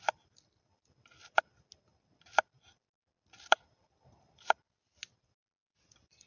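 Cucumber being sliced with a small folding knife on a bamboo cutting board: a crisp chop each time the blade goes through and strikes the board, about once a second.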